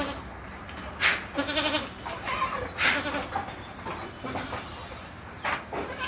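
Assam Hill Goats bleating in short, quavering calls: one at the start, two around one and a half to two and a half seconds in, and one near the end. A few short, sharp noises fall between the calls.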